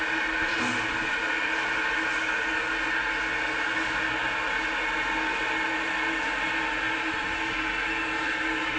Sound effects > Objects / House appliances
Roca toilet flush filling and vibrating at the end 2
Roca flush filling (recorded 2025)